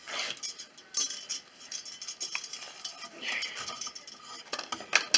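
Steel snare cable and small metal trap hardware clinking and rattling in the hands as a cable loop is readied for swaging, with a sharp metallic click near the end.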